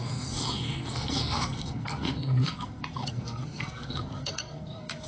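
Eating bakso noodle soup up close: noodles slurped in at the start, then chewing, with a metal spoon and fork clinking now and then against a glass bowl.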